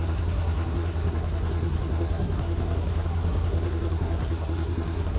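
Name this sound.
truck engine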